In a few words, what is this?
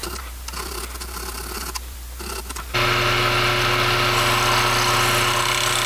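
file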